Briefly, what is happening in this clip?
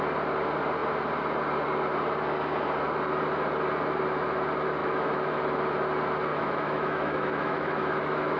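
Cessna 152's four-cylinder Lycoming O-235 engine and propeller running steadily in flight, heard from inside the cockpit as an even drone with a constant low hum.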